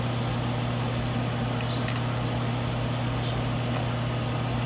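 A steady low hum, with a few faint light clicks of small metal bracelet charms being handled about two seconds in.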